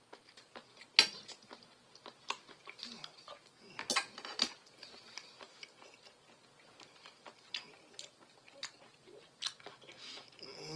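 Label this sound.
chewing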